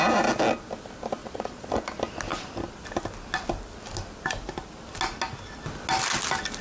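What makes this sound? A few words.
plastic wrap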